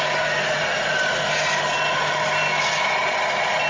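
1/14 scale RC trucks running, a steady mechanical engine-like drone from their motors and sound modules, with a faint reversing beeper starting about two seconds in and beeping roughly every 0.7 s.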